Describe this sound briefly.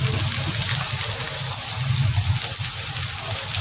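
Okra (bhindi) sizzling in melted butter on a hot sizzler plate: a steady crackling hiss full of tiny pops.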